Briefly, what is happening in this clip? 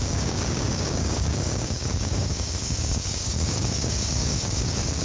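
Aluminium pressure cooker on a gas stove venting steam through its whistle weight.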